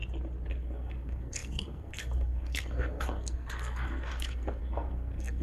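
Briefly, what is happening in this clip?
Close-up chewing with sharp crunches, a person eating crispy flour-battered fried tempe gembus by hand, over a low steady hum.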